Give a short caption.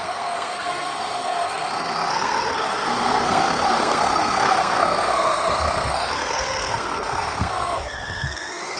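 Brushless electric motor and drivetrain of a Maverick Strada SC RC short course truck whining at high revs, its rear wheels spinning in place on loose gravel while the front wheels are locked for a burnout.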